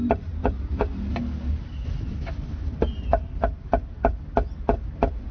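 Cleaver chopping roast meat on a chopping block in quick, even strokes, about three a second, with a short pause partway through. A steady low rumble runs underneath.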